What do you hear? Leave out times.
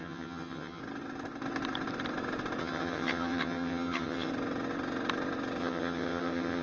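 Trail motorcycle engine running steadily at low revs.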